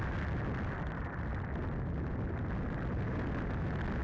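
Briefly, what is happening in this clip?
Airflow rushing over the microphone of a camera mounted on a flying RC glider: loud, steady wind buffeting, with a few brief surges of brighter hiss.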